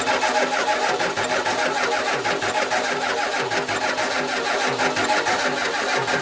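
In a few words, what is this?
engine cranking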